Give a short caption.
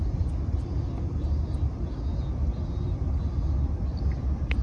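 Wind buffeting the microphone outdoors over water: a steady low rumble that rises and falls.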